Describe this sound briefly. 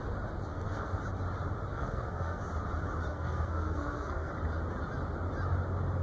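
A large flock of crows cawing together in a steady, distant din of many overlapping calls.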